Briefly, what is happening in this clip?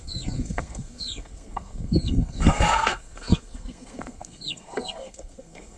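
Chickens peeping and clucking.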